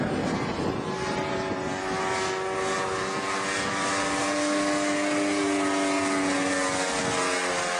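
Radio-controlled scale model L-19 Bird Dog's engine and propeller running steadily in flight. Its pitch falls slowly as the plane passes overhead, and it is loudest about midway.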